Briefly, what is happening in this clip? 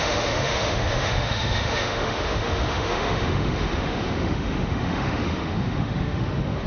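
Boeing 747-400 jet engines at takeoff power as the airliner rolls down the runway and lifts off. A high whine grows louder over a rushing roar.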